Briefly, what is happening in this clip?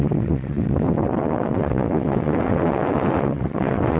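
Surf breaking and washing up over a pebble and rock shore in surges, with strong wind buffeting the microphone.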